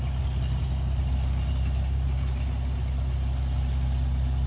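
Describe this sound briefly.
Heavy construction vehicle's diesel engine running steadily, with a deep hum.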